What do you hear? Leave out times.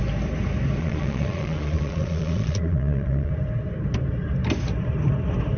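Chevrolet Spin 1.2-litre car driving at a steady speed: a continuous low rumble of engine and tyre road noise, with a few faint clicks.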